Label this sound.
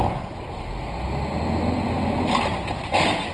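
garbage truck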